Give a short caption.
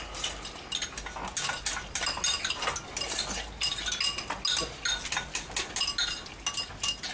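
Chopsticks clicking and scraping against bowls, with noodles being slurped, as several people eat fast.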